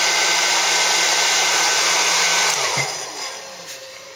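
An electric blower-type appliance run from a battery-fed DC-to-AC power inverter, a heavy load drawing about 100 amps. It runs with a loud, steady whir and whine, then is switched off about three seconds in and spins down with falling pitch. A much quieter whir is left behind.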